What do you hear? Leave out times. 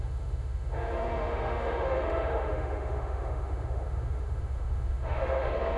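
A CSX freight locomotive's multi-chime air horn sounding two blasts.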